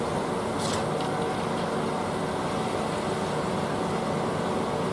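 Concrete mixer truck's diesel engine running steadily as the truck moves slowly along the street, with a short hiss about a second in.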